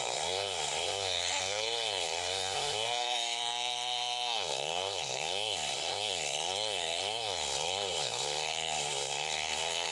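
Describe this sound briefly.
Two-stroke chainsaw ripping lengthwise through a squared log, the engine running hard under load.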